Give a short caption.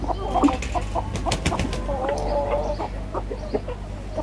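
Chickens in a mixed flock clucking and calling on and off, over a low steady hum.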